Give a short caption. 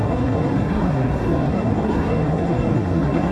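Loud, steady wind rush over an onboard camera on an electric motorcycle travelling at about 135 mph.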